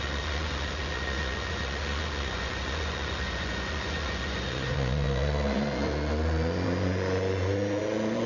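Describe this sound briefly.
2013 Mini Cooper S John Cooper Works's turbocharged 1.6-litre four-cylinder, running with a tuned ECU and downpipe on a chassis dyno, revving in a full-throttle pull.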